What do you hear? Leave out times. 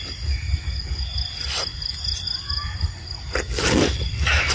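Insects chirping in a high, pulsing trill, over a steady low rumble.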